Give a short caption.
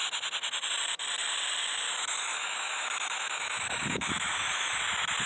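Steady radio static hissing from a handheld spirit box.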